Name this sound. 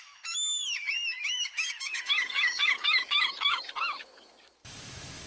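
bird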